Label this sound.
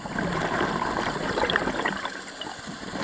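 scuba regulator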